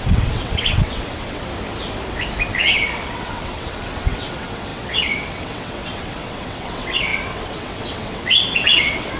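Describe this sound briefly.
Red-whiskered bulbuls calling.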